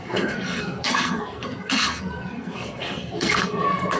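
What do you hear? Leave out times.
Perforated metal slotted spoon stirring and tossing chicken pieces through thick sauce in a metal wok, with several sharp scrapes and clinks of the spoon against the pan.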